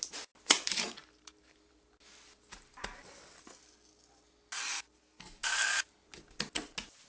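A raw steak slapped down onto a wooden cutting board with a sharp hit, followed by a few light taps. Seasoning is then sprinkled over the meat, with two short hissing bursts around five and six seconds and a few more taps near the end.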